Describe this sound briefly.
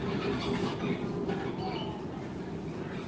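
Cabin running noise of an SMRT C151 metro train in motion: a steady rumble of wheels on rail.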